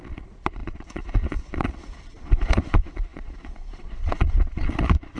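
Footsteps and brush rustling as someone pushes on foot through scrub, heard as irregular clusters of knocks and crunches with low thumps.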